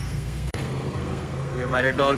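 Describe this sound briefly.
Street traffic: motorcycle and car engines running steadily on a busy city street.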